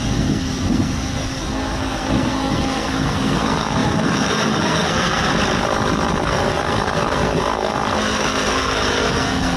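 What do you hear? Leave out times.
Radio-controlled helicopter in aerobatic flight: whirring rotor blades and a motor whine that sweep down and back up in pitch and swell several times as it passes close and manoeuvres.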